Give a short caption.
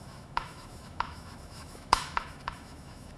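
Chalk writing on a blackboard: faint scratching broken by about six sharp taps as the chalk strikes the board.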